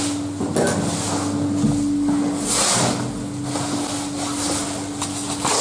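Handling and clothing-rustle noise from a hand-held camera as its wearer moves about a small room, with a sharp click about a second in and two brief hissy rustles, over a steady low hum.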